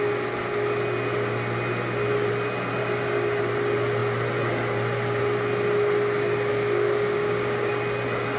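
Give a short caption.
Commercial upright vacuum cleaner running steadily while vacuuming carpet: a constant motor hum with a steady whine over the rush of suction.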